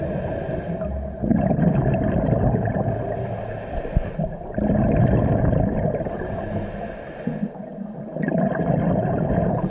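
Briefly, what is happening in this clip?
Scuba diver breathing through a regulator underwater: a hiss on each inhale.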